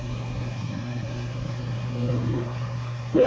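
A small animal's call, twice: a faint short rising call about two seconds in, then a louder one near the end that rises sharply and holds briefly before stopping.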